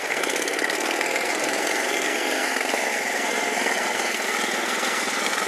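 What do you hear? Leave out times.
Wheel Horse 701 garden tractor's low-hours, freshly fitted Kohler K181 single-cylinder engine running while the tractor is ridden.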